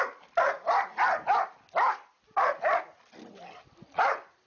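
Dog barking repeatedly in short, quick barks, about ten in all, with a pause of about a second before the last two.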